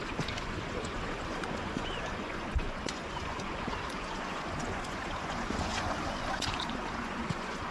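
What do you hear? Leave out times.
Shallow seawater lapping and trickling at the shoreline.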